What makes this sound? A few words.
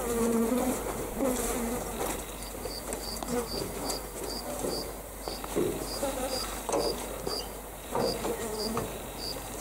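fly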